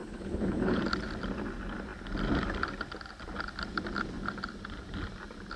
contact microphone on a fallen branch just near small village cemetery